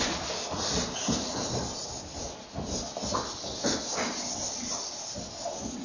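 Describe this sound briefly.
A whiteboard eraser scrubbed back and forth across a whiteboard, a dry rubbing in repeated strokes.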